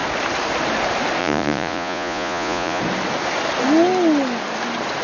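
Shallow river running steadily over rocks, a continuous rushing hiss of water. About four seconds in, a woman gives one short exclamation that rises and falls in pitch.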